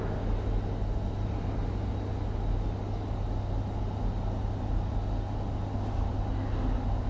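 Steady office background ambience: a constant low hum and rumble with no distinct events.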